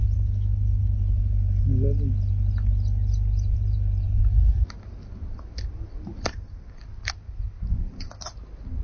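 Wind buffeting the camera's microphone as a heavy low rumble, cutting off abruptly about five seconds in, after which a scatter of sharp clicks and taps is heard.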